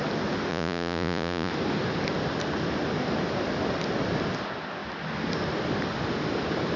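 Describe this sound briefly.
Steady rush of a mountain trout stream's riffles mixed with heavy rain falling on the water, with scattered faint ticks.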